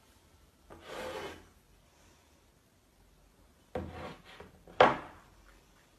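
Hands rubbing across a hard tabletop about half a second in, then a run of scraping and knocking about three and a half seconds in as a small bowl is picked up from the table, the loudest a single sharp knock.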